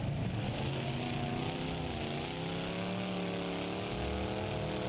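Demolition-derby V8 engines running loud, one revving so its pitch sags and climbs again. The onboard engine is the 1990 Chevrolet Caprice Estate wagon derby car's V8.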